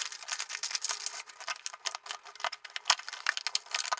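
A product box and its packaging being opened and handled by hand: a dense, irregular run of small crackles and clicks.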